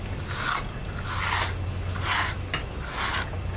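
Wire-bristle slicker brush stroking through a cat's short fur, each stroke a short rasping swish, about seven strokes in a row.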